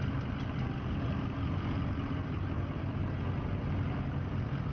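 Engines of lifted pickup trucks rumbling steadily as they idle and crawl along in slow traffic, with a light rapid ticking that stops about a second in.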